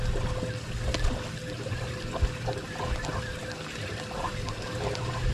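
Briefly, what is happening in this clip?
Small waves lapping and trickling against the hull of a pontoon boat.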